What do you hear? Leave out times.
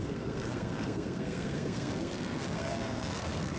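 The 26cc two-stroke petrol engine of a Seagull Edge 540 model aerobatic plane running in flight overhead, with its propeller drone growing louder as it comes nearer.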